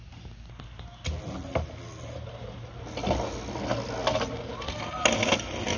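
A plastic Lego toy airplane is handled on a wooden picnic table: two sharp knocks about one and a half seconds in, then a busier stretch of scraping and rattling as it is slid along the boards.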